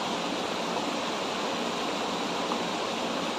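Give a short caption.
Shallow stream rushing steadily over rocks.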